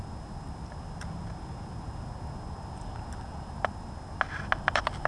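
Gray squirrel rummaging and chewing in a plastic tub of nuts and seeds: scattered sharp clicks that bunch together near the end, over a steady low rumble.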